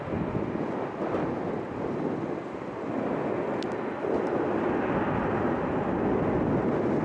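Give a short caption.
Boeing 747-400F freighter's four jet engines giving a steady, broad rumble as it touches down and rolls out on the runway.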